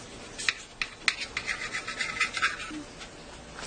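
Carving knife sawing through the crusted, glazed pork roast on a plate: a rasping scrape of quick strokes through the middle, with a few light clicks of knife and fork on the plate.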